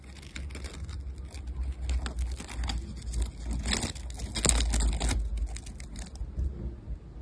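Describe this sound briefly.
Crisp, irregular crackling and rustling of a green bush cricket feeding on a dragonfly, the crunch of chewing mixed with the rattle of the prey's fluttering wings.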